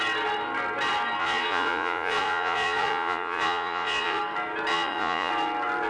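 Church bells pealing: many bells struck again and again, about two strokes a second, each ringing on under the next in a continuous peal.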